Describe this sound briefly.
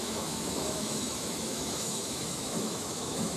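BR Standard 9F steam locomotive hauling its train at low speed, heard from a carriage window: a steady hiss of steam over the rumble of the carriages rolling along the track.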